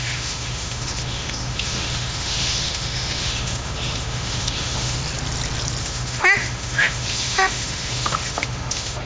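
Water from a garden hose spraying over a young duck's wet feathers and splattering on a tiled floor, a steady hiss. A few short, high rising calls come about two-thirds of the way through.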